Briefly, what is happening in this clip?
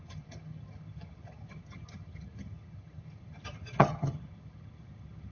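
Chef's knife mincing prawns and zucchini pulp on a wooden cutting board.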